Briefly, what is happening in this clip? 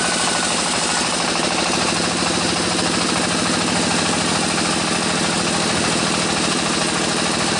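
Vertical band sawmill running steadily, its drive and blade making a continuous mechanical drone as a log is fed through the blade.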